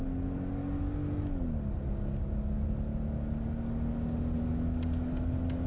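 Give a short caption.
Mercedes-AMG S65's twin-turbo M275 V12, heard from inside the cabin under hard acceleration.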